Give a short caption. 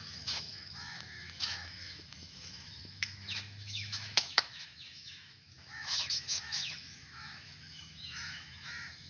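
Crows cawing repeatedly, with other birds calling in the background and a few sharp clicks in the latter half.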